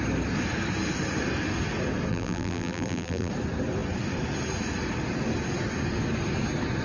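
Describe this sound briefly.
Airbus H130 (EC130) single-engine turbine helicopter running on the ground before lift-off: a steady turbine whine with rotor and engine noise.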